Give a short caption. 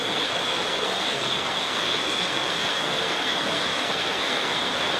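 Woodland ambience: a steady insect chorus making a continuous pulsing trill over an even hiss.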